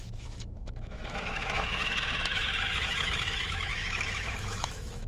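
RC car's motor and gears whirring as it drives over grass, starting about a second in and cutting off about five seconds in. The car struggles on the grass: its body sits too low to the ground.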